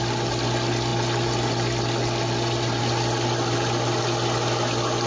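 Vevor half-horsepower 230-volt submersible well pump running, with a steady hum and the rush of water through the discharge pipe, growing slightly louder as a ball valve is slowly closed. The pump is being throttled to build pressure, its flow dropping from about 25 to 20 gallons per minute.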